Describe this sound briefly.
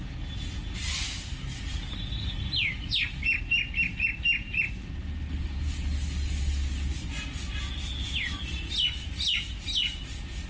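Small birds chirping in two short runs of quick, high, falling chirps over a low steady rumble.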